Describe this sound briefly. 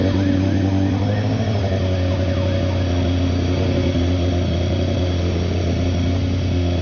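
BMW S1000RR's inline-four engine heard from the rider's seat.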